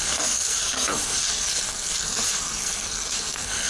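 Chopped onion and tomato sizzling in hot oil in a pan while being sautéed, stirred with a wooden spatula that scrapes across the pan a couple of times in the first second or so.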